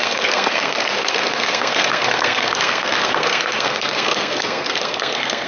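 A crowd of children and adults applauding: a dense patter of many hand claps that eases slightly and stops abruptly at the end.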